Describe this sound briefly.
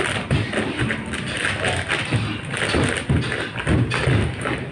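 Plastic packet crinkling and rustling in irregular clicks and crackles as it is handled and snipped open with scissors.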